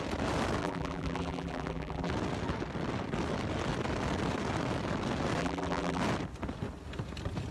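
Tornado wind striking a house, a loud rushing noise buffeting the microphone, with scattered knocks and rattles of debris. It eases about six seconds in.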